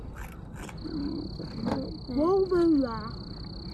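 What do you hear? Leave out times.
A steady, high-pitched insect trill in long stretches with short breaks.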